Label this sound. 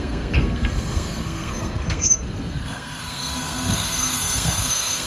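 steam train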